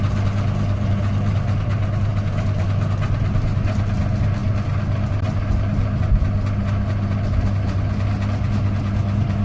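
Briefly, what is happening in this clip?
Three-blade ceiling fan running at speed: a steady, unbroken low hum from its motor.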